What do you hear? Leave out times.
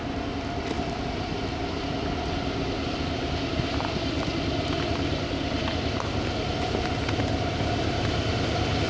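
Freight train's diesel locomotive approaching: a low rumble and a steady engine whine growing steadily louder.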